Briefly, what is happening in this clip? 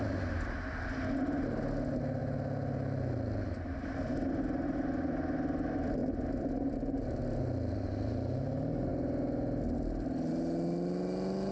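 Exhaust note of a Camaro SS 1LE's 6.2-litre V8, heard right at the tailpipe of GM's NPP active exhaust in touring mode, under light throttle through upshifts and downshifts. The engine pitch climbs and drops several times as the gears change, over a low rush of road and wind noise.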